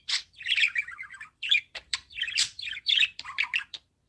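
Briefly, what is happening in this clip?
Budgerigar warbling: a continuous run of chirps and chatter mixed with sharp clicks, broken only by brief pauses.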